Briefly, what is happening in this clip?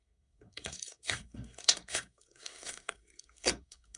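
Thick slime with clay mixed in being stretched, pulled and folded by hand, giving sticky crackling, popping and tearing sounds.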